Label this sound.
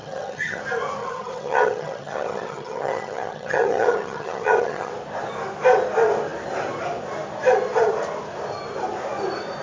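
dog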